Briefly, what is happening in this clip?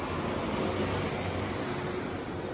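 Road traffic at a busy city junction: a large motor vehicle passes close by.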